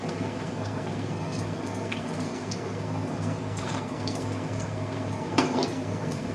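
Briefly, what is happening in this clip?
Hot oil sizzling as roti-and-potato cutlets deep-fry in a steel kadai, with a slotted spoon clicking against the pan several times.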